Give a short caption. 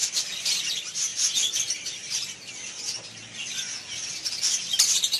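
Many small birds chirping and chattering at once.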